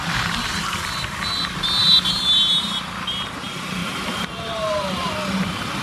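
Steady road and engine noise from a moving vehicle, with a high multi-tone vehicle horn sounding in several short blasts through the first half.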